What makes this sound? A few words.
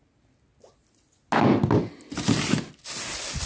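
plastic bag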